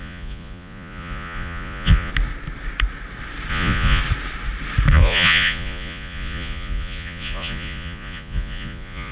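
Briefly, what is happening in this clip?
Snowboard sliding and carving through deep powder snow, a hissing swish that swells and fades with each turn. Sharp knocks now and then.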